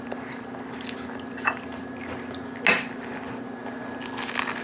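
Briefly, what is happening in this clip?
Close-up eating sounds: biting and chewing crisp fried spring rolls (lumpiang togue).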